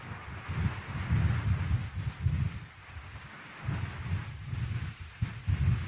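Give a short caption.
Low, uneven rumbling room noise of a large, crowded church during the silent pause after the call to prayer, as the congregation stands: faint shuffling and stirring with no voice.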